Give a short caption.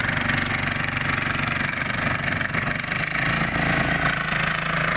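Small engine of a walk-behind floating tiller running steadily as it is worked through a muddy rice paddy.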